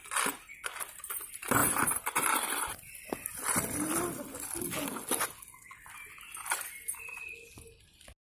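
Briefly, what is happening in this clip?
Stunt scooter clattering on asphalt as it is ridden and turned, with scattered sharp clacks from the deck and wheels.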